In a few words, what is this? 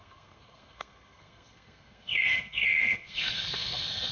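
insects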